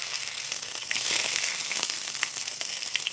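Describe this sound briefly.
Pieces of fish fillet sizzling in hot oil in a frying pan as they are laid in one by one.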